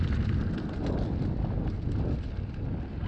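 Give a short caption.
Wind buffeting the action camera's microphone over the rumble of knobby tyres and the rattle of an electric full-suspension mountain bike riding a bumpy dirt trail, with scattered knocks from the bike.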